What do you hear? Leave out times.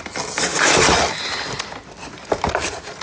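Clear plastic packaging being crinkled and pulled at by hand, its tape tearing.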